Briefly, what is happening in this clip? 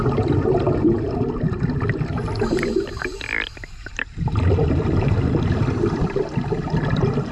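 Scuba diver breathing underwater through a regulator.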